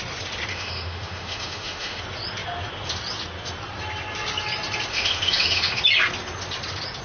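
Flock of budgerigars chirping, with wing flutters; a louder burst of chirping comes about six seconds in.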